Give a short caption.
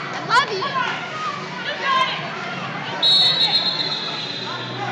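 Voices talking in a large hall.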